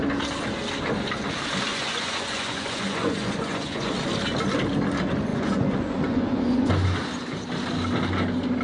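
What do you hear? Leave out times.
Doosan DX300LC excavator's diesel engine and hydraulics running with a steady hum while its hydraulic magnet works a pile of steel scrap, with scattered clanks and rattles of metal.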